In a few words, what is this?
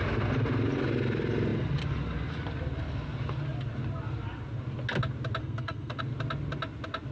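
fuse box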